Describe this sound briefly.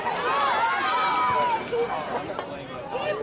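Several voices of players and sideline spectators calling out and talking over one another during live play, with no clear words.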